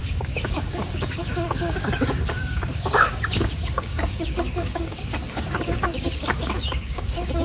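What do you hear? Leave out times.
A flock of chickens clucking steadily while pecking for food.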